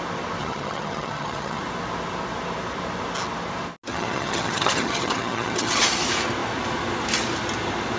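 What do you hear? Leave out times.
Steady background hum, with a few light clicks of fingers against a clear container while a cheese and ground-meat filling is mixed by hand.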